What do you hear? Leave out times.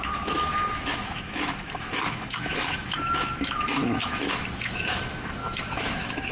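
A person biting and chewing raw cucumber close to the microphone: a run of crisp, irregular crunches.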